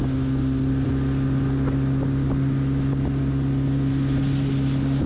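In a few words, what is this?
outboard motor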